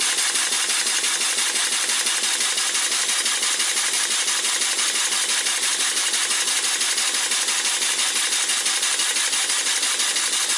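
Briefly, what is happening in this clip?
Model Stuart Turner beam engine running on compressed air: a steady, loud hiss of exhausting air with a fast, even beat from the cylinder.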